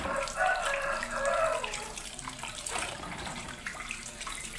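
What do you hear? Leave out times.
Tap water running and splashing over peeled cassava pieces as they are rubbed clean by hand in a plastic colander in a sink.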